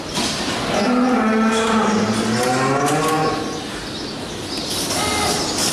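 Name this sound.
cow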